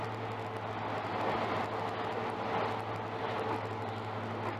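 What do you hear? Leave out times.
Heritage-railway train pulled by a diesel locomotive, running slowly: the engine's steady low drone over the noise of the moving carriages.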